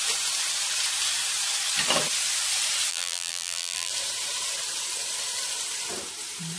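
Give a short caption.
Stir-fried vegetables and beef balls sizzling in a frying pan while a wooden spatula stirs them.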